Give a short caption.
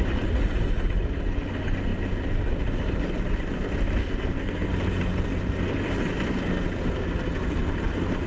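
Kubota DC-70 Plus crawler combine harvester running steadily while it cuts and threshes rice: a constant low engine drone with a dense mechanical rush over it.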